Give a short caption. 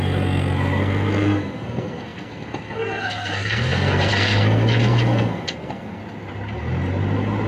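Diesel engine of a JCB backhoe loader revving up and easing off over and over as it digs, lifts and swings its loader bucket.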